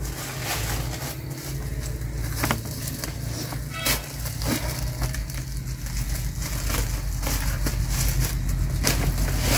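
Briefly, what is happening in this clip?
Plastic bags crinkling and rustling as they are handled, with scattered light knocks and clicks over a steady low hum.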